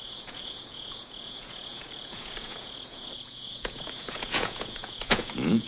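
Crickets chirping in a steady pulsing rhythm, with paper rustling and a couple of sharp knocks about four and a half seconds in as sheets and a stitched book are handled.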